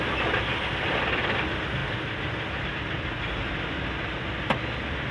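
Steady rumble of slow, congested road traffic: idling and crawling car and truck engines, including a heavy flatbed trailer truck alongside. A sharp click comes about four and a half seconds in, and a short hiss comes near the end.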